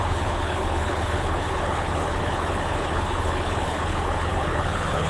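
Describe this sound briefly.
Steady cabin drone of a single-engine propeller plane in flight: a deep, even engine hum with airflow hiss over it, heard from inside the cockpit.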